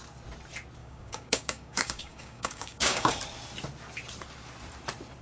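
Plastic takeout food containers and lids being handled on a table: a scatter of sharp clicks and clacks, with a longer rustle about three seconds in.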